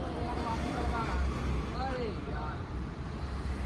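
Road traffic noise: a steady low vehicle rumble, with muffled voices over it.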